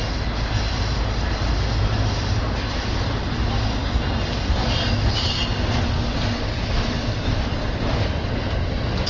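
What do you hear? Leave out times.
Double-stack intermodal container cars of a CSX freight train rolling past: a steady, loud rumble and clatter of steel wheels on the rails.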